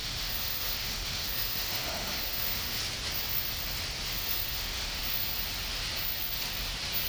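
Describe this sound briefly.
Steady loud hiss over a low rumble, unbroken and without distinct events.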